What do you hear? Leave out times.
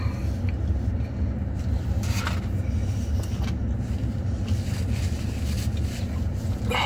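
Steady low rumble of the pickup truck's running engine, heard inside the cab.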